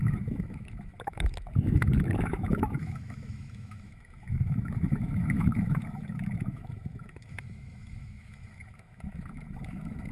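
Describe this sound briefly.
Scuba diver breathing through a regulator underwater.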